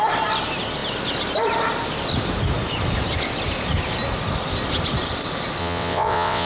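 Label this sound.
dog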